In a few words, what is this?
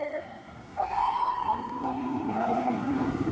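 siren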